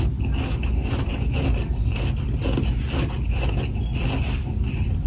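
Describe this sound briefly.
Humidifier freezer frost being bitten and chewed.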